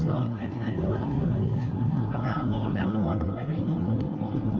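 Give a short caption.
Car cabin noise on the move: steady engine and road rumble, with indistinct voices over it at times.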